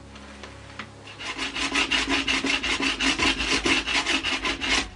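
A hand tool scrapes metal on a cast-iron hammerhead in quick, even strokes. The strokes start about a second in and stop shortly before the end, after a few faint handling clicks.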